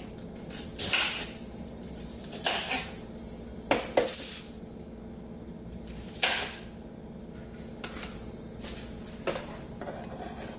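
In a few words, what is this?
knife chopping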